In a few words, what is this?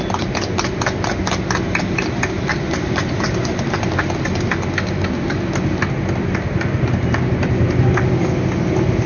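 clapping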